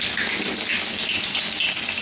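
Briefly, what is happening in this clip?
Battered pieces of jackfruit rind deep-frying in hot oil in a wok: a steady sizzle with fine crackling throughout.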